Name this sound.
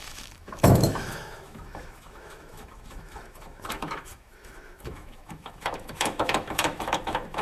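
ratchet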